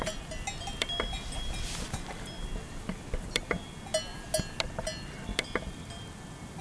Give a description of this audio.
Kuhglocken, Alpsommer, keine Hirten sichtbar, elektrischer Zaun, ein Bergmarathonläufer kreuzt, so schnell sind wir nicht.